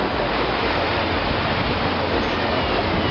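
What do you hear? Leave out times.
Steady, even rushing of turbulent water.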